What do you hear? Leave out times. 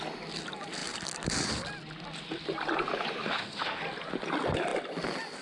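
Kayak paddle strokes: the blades dip and splash, and water drips and trickles off them.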